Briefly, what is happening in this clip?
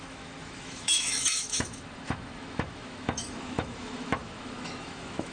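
Moulding sand being rammed into a steel casting flask with a hand rammer.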